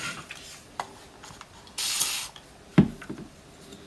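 A spray bottle of water giving one short spritz, a hiss of about half a second, about two seconds in, wetting a small heart cutout. Around it are a sharp click about a second in and a light knock near three seconds.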